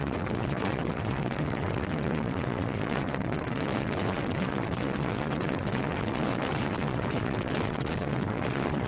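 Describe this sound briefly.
Steady wind rush buffeting the microphone on a moving motorcycle, with the bike's running engine and road noise underneath.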